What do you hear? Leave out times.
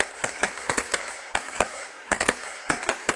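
Aerial fireworks bursting in rapid succession.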